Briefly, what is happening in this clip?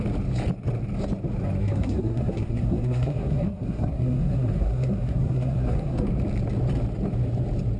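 Mitsubishi 4x4's engine working hard without a break, very loud and heavy in the low end, heard from inside the cab while it is driven over rough off-road ground.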